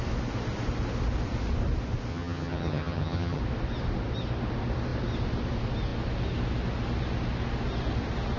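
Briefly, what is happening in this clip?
Steady low hum of the ferry's engines heard from the open deck, under a steady rush of wind and water churning along the hull.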